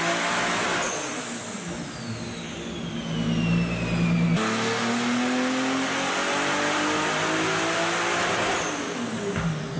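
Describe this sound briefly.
Turbocharged Toyota 2JZ inline-six in a 350Z making wide-open-throttle pulls on a hub dyno.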